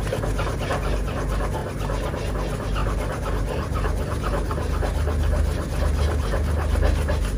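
A small metal valve part from a PCP air rifle being rubbed quickly back and forth on cloth to polish its face smooth and shiny: a faint, steady scratching of many short, even strokes.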